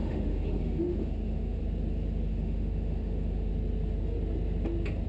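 Compact excavator's diesel engine running steadily, heard from inside the cab while the machine travels on its tracks. A few light clicks come near the end.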